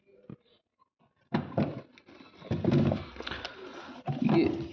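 Food containers being moved around inside an open refrigerator: plastic and glass knocking and sliding on the shelves and drawer. The first second and a half is nearly silent, then comes a run of irregular knocks and rubbing.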